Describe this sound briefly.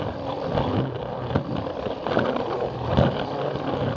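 Plarail toy train running along plastic track: the battery motor and gearbox whir steadily while the plastic wheels rattle and click over the track joints, heard close up from a camera riding on the train.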